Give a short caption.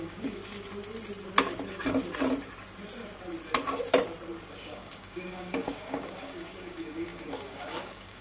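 Fish balls frying in oil in a small stainless steel saucepan, with a light sizzle. A metal slotted skimmer clinks sharply against the pan as the balls are turned and lifted.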